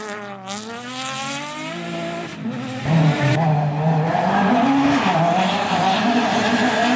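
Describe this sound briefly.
Off-road rally buggy engines revving hard on a dirt stage, the pitch climbing and dropping with each gear change and lift.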